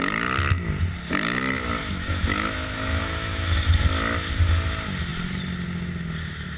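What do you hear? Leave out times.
Motorcycle engine running at a steady idle.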